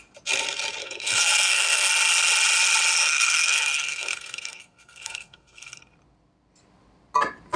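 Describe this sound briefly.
Soldering iron melting solder into the seams of a tinplate toy hull.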